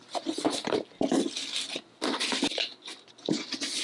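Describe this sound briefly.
Fabric ribbon being untied and slid off a cardboard gift box, with irregular rustling, crinkling and small clicks of the box being handled.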